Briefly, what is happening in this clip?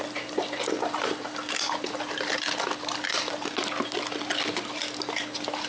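Dogs crunching and chewing raw carrot pieces: irregular, closely spaced crunches and mouth clicks that keep on throughout.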